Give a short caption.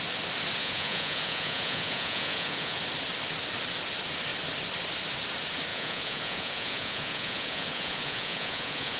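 Waterfall pouring: a loud, steady rush of falling water, heavy on hiss, that never lets up.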